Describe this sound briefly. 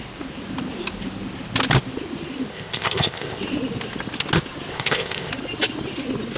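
Irregular sharp clicks and taps, about a dozen.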